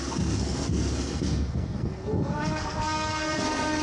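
A drum beat thuds about twice a second. About two and a half seconds in, a horn starts a long, steady blast over it, a horn with the deep, multi-note sound of a train horn.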